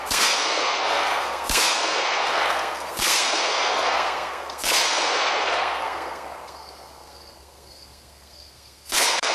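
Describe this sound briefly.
Handgun shots fired at steel plate targets.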